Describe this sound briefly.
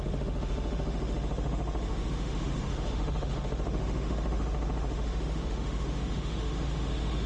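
Helicopter in flight, its rotor and turbine engine running as a steady loud drone, with a thin steady whine above it.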